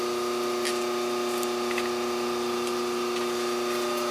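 A steady shop machine hum with several fixed tones, and a few faint short scrapes of a hand deburring tool's blade running along the burred edge of a bored metal block.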